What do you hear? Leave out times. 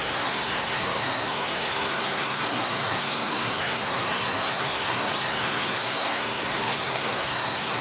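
Steady rain, a dense even hiss that does not let up.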